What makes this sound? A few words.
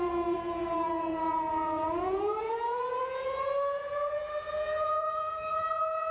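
warning siren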